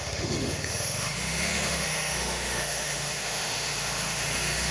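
Small motorcycle engine running as the bike rides across the yard, its note steadying after about a second and growing louder near the end as it comes closer.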